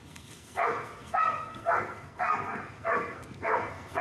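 Black-and-tan dog barking repeatedly, about seven sharp barks at an even pace of one every half second or so. It is a dog being trained out of aggression, one that will not accept being touched.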